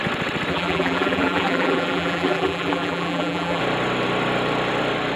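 Snowblower's small engine running cold on choke just after its first pull-start on a replacement recoil: it fires in a rough, even beat at first, then speeds up over about a second and settles into a steady run.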